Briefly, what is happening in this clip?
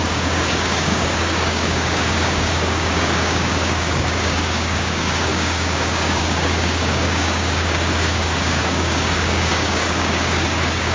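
Water of a boat's bow wave rushing and splashing past the hull as it moves, a steady noisy rush with a constant low hum underneath.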